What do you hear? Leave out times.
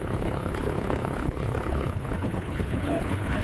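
Rental go-kart's Yamaha MZ200 engine heard onboard, running hard through a lap: the engine note climbs on the straights and drops briefly several times as the throttle is lifted for corners.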